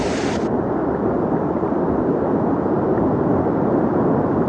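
Fast river water rushing and splashing against the bow of an inflatable rescue raft. It is a steady rushing noise that turns duller under a second in, when its brighter hiss drops away.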